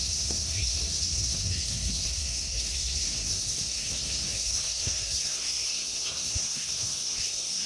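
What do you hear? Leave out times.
A steady, high-pitched chorus of summer insects singing without a break, over a low rumble, with a few faint short chirps on top.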